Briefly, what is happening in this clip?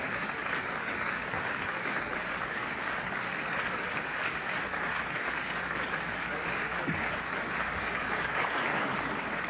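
Large audience of hundreds applauding, a dense, steady clapping.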